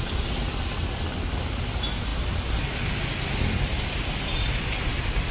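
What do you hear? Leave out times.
Steady noise of a traffic-jammed street in heavy rain, a hiss of rain and vehicles.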